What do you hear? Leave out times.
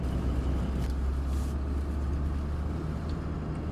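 Pickup truck engine and tyre noise heard from inside the cab while driving on snow-covered roads.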